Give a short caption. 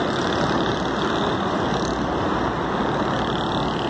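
Busy road traffic: a steady rush of passing cars and trucks.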